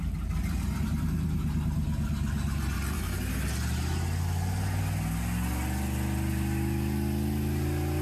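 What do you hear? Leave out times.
Chevrolet C/K1500 pickup's engine revved hard as it drives through a muddy creek, the front tyre churning water and mud.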